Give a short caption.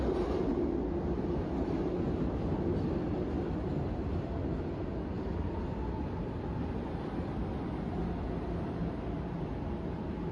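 SEPTA Market-Frankford Line subway train running on the rails, a steady rumble with some clickety-clack of the wheels.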